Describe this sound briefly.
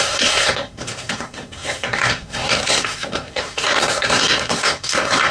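A small gift bag folded from catalogue pages crinkling and rustling as it is handled and its creases are popped out and folded down, in several bursts of crackling paper noise with short pauses between.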